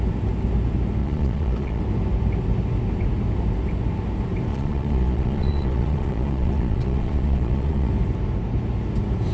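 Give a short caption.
Semi truck cruising at highway speed, heard from inside the cab: a steady low drone of diesel engine and tyre noise.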